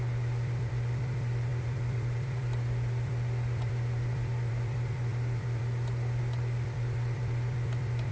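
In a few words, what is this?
hum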